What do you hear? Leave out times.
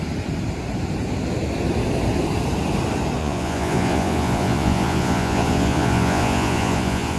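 Heavy surf breaking on a sandy beach.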